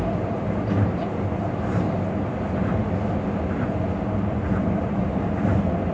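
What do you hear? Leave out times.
Cabin running noise of a Tokyo Monorail 2000 series train travelling at steady speed: a continuous rumble from the rubber tyres and traction motors on the track beam.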